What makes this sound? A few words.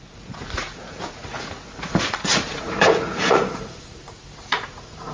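metal handling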